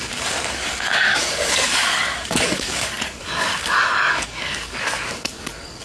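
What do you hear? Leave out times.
A knife blade and fingers scraping and raking through ash and charcoal lumps, with uneven short clicks and crunchy scrapes and the crackle of charred leaf wrapping.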